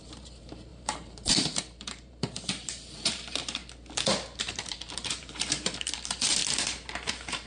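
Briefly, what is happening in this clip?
A shrink-wrapped metal collector chest tin being unwrapped and opened: scattered sharp clicks and knocks from the tin and its latch.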